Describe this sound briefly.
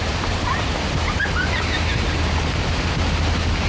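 Steady low rumble and hiss of wind on the camcorder microphone.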